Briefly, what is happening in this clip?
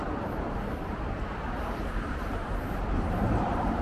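City street ambience of steady road traffic: vehicles passing.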